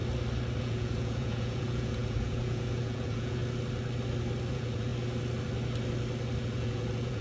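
Steady mechanical hum of running machinery, with a few fixed tones above a strong low drone and no knocks or breaks.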